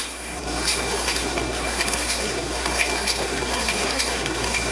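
Bandsaw running and cutting a notch in a small plywood divider fed against a stop, a steady hum with a light tick about three times a second.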